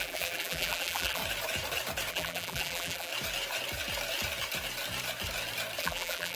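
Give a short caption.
Metal wire balloon whisk beating a creamy batter in a plastic bowl: a fast, steady clatter and scrape of the wires against the bowl.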